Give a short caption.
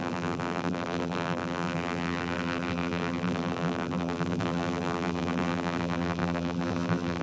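Vehicle engines and road traffic running steadily.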